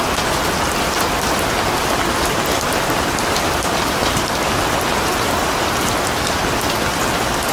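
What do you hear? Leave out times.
Steady rain falling: a dense, even hiss of rain on surfaces, dotted with many small, sharp ticks of individual drops.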